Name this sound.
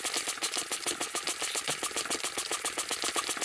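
hand pump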